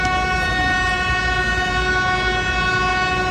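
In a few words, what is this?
train horn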